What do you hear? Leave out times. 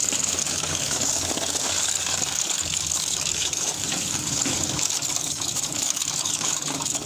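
Industrial shredding machine running: a steady motor hum under continuous noise.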